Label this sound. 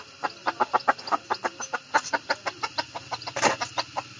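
hen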